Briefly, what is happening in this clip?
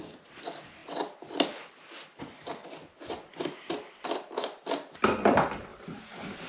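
Steel parts of a trailer wheel hub clinking and clicking as they are handled and fitted: bearings, nut and washers set down on the bench and worked onto the hub, in many short metallic ticks and rattles.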